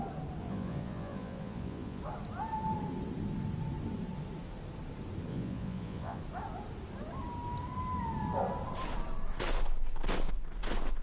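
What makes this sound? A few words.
coyote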